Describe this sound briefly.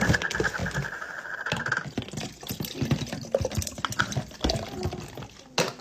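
Cold brew coffee poured from a bottle into a glass mason jar full of ice, with short knocks and clinks of bottle, jar and ice.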